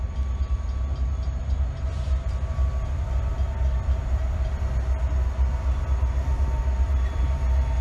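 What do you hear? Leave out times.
Maryland Midland diesel-electric locomotives approaching and passing.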